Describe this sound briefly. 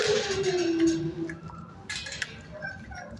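A dog howling: two long howls.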